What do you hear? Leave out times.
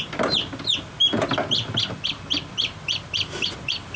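Newly hatched chick peeping.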